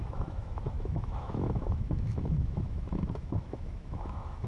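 Irregular light knocks and taps against an inflatable boat while a small pike is handled and unhooked with forceps, over a low rumble of wind on the microphone.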